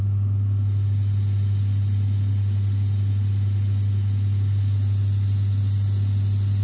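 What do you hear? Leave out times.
Airbrush spraying paint onto small plastic model parts with a steady hiss that cuts off briefly several times as the trigger is released, over a steady low motor hum.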